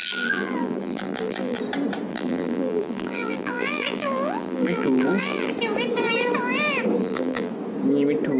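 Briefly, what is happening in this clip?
Several caged rose-ringed parakeets (Indian ringnecks) calling: a busy run of short chirps and squawks that bend up and down in pitch, mixed with bits of speech-like mimicked talk.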